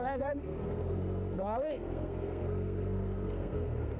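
A motor vehicle engine running at a steady, unchanging speed, with a low hum.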